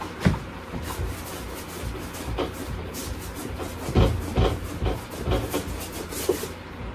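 Paintbrush scrubbing and dabbing paint onto a large stretched canvas: irregular rubbing strokes with dull thumps from the canvas, the loudest cluster about three and a half seconds in.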